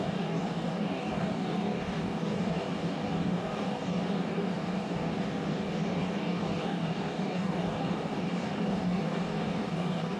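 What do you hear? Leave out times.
Power XL air fryer running mid-cook: a steady hum of its fan circulating hot air, unchanging throughout.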